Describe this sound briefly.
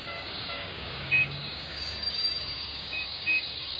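Street ambience: a steady hum of city traffic.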